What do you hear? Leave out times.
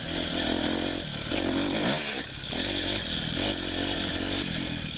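Dirt bike engine revving up and down continuously as it is ridden along a rough trail, with scattered sharp knocks and clatter from the bike going over the ground.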